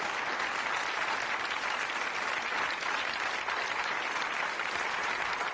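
Studio audience applauding, a dense steady clapping that fades out near the end.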